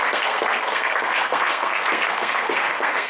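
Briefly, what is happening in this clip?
A small audience applauding steadily, many hands clapping close together.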